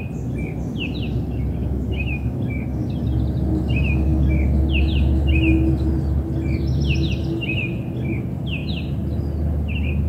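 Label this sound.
bird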